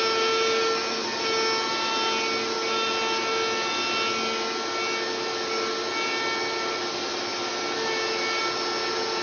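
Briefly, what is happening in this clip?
CNC router's DeWalt router spindle running at a steady whine while milling a carbon fiber sheet, with a hiss of cutting and dust-extraction vacuum noise under it.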